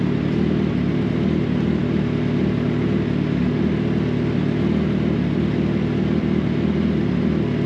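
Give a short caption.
Freshly rebuilt 2006 Suzuki Hayabusa inline-four running on a break-in heat cycle. It holds a steady speed.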